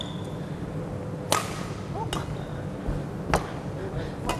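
Badminton rackets striking a shuttlecock back and forth in a rally: several sharp, crisp hits about a second apart.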